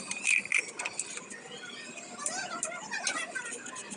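Cut plastic bottle pieces being handled: light, sharp plastic clicks and crinkles, several in the first second and a few more later.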